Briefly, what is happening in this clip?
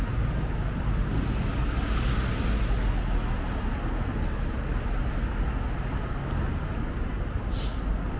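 City street traffic.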